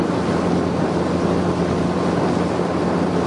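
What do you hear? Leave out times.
Boat motor running at a steady pitch, with wind on the microphone.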